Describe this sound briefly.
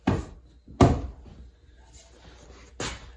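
Peeled log rails knocked into the joints of a log furniture frame: five heavy wooden knocks.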